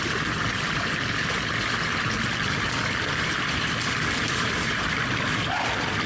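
Running water trickling steadily.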